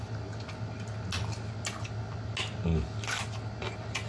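Eating sounds: about five sharp clicks and taps in under three seconds as long fingernails pick food out of a glass bowl of seafood boil, with a short low hum about three seconds in.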